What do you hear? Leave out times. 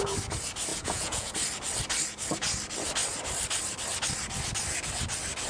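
400-grit emery tape being pulled back and forth by hand around a steel winch shaft, polishing the bearing and seal surfaces: a steady rasping rub in a quick, even rhythm of strokes.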